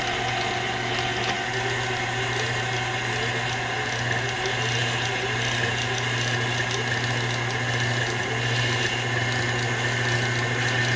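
KitchenAid stand mixer motor running steadily, driving its shredder attachment as it grinds chilled blocks of Monterey Jack cheese into shreds.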